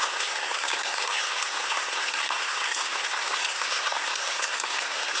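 Small stream of water running steadily down a plastic-lined channel, with many small splashes and drips throughout.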